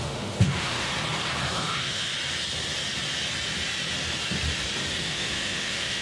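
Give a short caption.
Water from a handheld shower head running into a bathtub.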